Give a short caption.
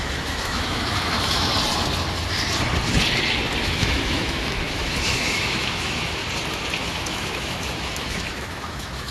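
A wind-driven rain shower: a steady hiss of rain with many drops ticking, over a low rumble of wind.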